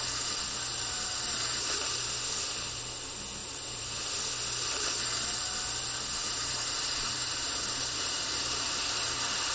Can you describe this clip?
Sound effects > Human sounds and actions
Air, steady aerosol hiss. Human imitation. Looped. Comical.